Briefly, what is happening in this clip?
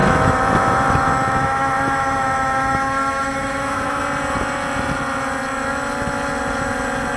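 Walkera Scout X4 quadcopter's electric motors and propellers giving a steady multi-tone buzz from the onboard camera, wavering slightly in pitch as the drone manoeuvres.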